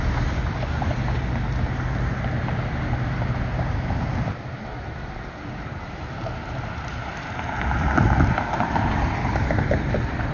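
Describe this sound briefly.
Street traffic.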